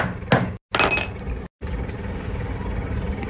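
Hammer striking a screwdriver held on a metal party-popper canister to punch a hole through it: two sharp metallic blows about a third of a second apart near the start, then a few light clinks after a cut.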